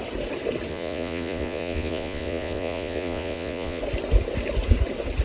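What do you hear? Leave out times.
Small mountain stream flowing over rocks, a steady rush of running water.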